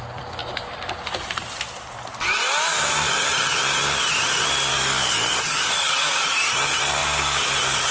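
Rustling and crunching through dry brush. About two seconds in, a DeWalt 20V cordless electric chainsaw running a 14-inch Oregon bar and chain is triggered on: its motor whine rises quickly and then holds, wavering a little as the chain cuts into a small tree. It stops abruptly at the very end.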